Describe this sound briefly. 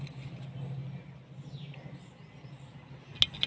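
A steady low hum.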